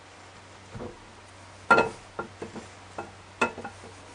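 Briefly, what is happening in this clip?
Steel camshaft being slid into a Gen 4 LS V8 block, its lobes and journals clinking against the cam bearings: a handful of sharp metallic clinks with a short ring.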